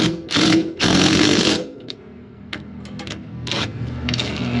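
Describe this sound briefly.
Cordless impact driver hammering a bolt in: a few short bursts.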